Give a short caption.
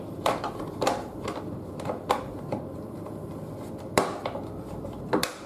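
Irregular light clicks and knocks of a plastic fork cover and brake pipes being handled and pressed into place on a motorcycle's front fork.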